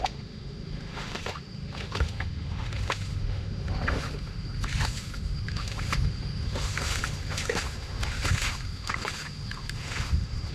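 Feet splashing and sloshing through the shallow water and mud of a flooded rice paddy while a wooden leveling board is dragged through it on a rope, an irregular splash about once a second.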